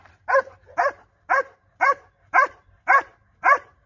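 Dog barking at a helper hidden in a blind, a protection-training bark-and-hold: nine sharp barks in an even rhythm, about two a second.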